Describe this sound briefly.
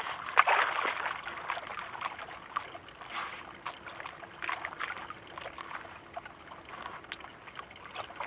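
Eurasian otters moving about in shallow water among rocks: water trickling and sloshing.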